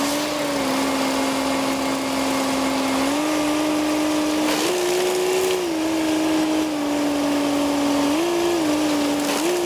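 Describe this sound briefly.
Railway rotary snowplow working through deep snow, its engine running continuously.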